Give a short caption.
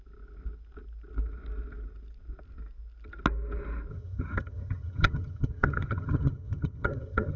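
Wind rumbling and buffeting on a bike-mounted action camera's microphone, with many sharp clicks and knocks from the mount and housing.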